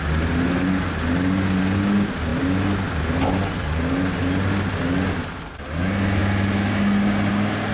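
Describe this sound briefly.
Land Rover Defender engine revving hard again and again off-road: several long pulls rise and hold.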